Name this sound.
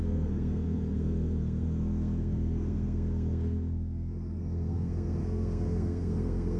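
UTV engine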